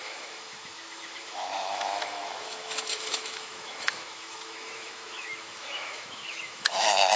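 A yearling Arabian colt snorting: two loud, rough blows through the nose, about one and a half seconds in and again near the end, each lasting about a second. A single sharp knock comes midway between them.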